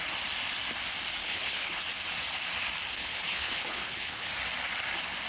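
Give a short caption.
Pork belly, green onion and bean sprouts sizzling steadily in a hot pan as they are stir-fried.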